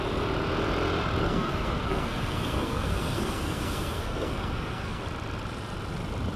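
Motorcycle running at a steady pace with wind rushing over the microphone, a constant low rumble.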